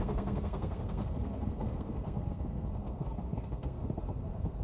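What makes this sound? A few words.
steam locomotive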